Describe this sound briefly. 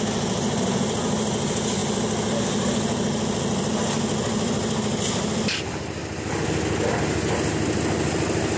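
Small engine of concrete-pouring machinery running steadily at a constant speed.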